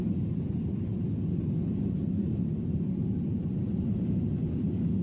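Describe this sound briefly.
Jet airliner cabin noise in flight: a steady low rumble of engines and rushing air, with a fainter hiss on top.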